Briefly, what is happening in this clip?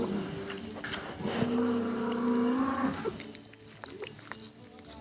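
A puppy suckling and chewing at a feeding-bottle nipple, with small wet clicks. Two long, steady, voice-like tones stand out over it.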